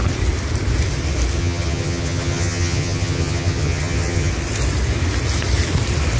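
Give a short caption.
Water spraying from an expandable garden hose onto floor tiles: a steady hiss like rain.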